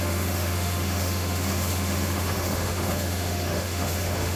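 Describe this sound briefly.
Farmall 656 tractor engine running at a steady speed, a low, even drone.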